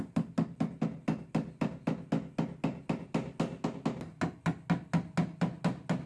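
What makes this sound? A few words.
hammer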